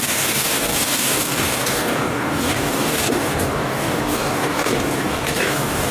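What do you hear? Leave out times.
Plastic packaging rustling and crinkling as it is pulled off a motorcycle fairing panel, with scattered sharp crackles.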